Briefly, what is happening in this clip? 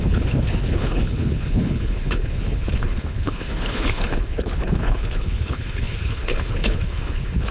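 Mountain bike riding fast down a rough dirt trail: a continuous rumble of tyres over dirt and roots, with the bike rattling and knocking throughout.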